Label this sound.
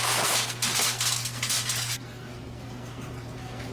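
spoon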